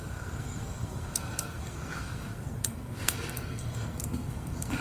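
A scatter of light, sharp metallic clicks and ticks as a small bolt and nut are handled at a battery terminal and its wire connectors. They come irregularly, mostly in the middle of the stretch, over a steady low background rumble.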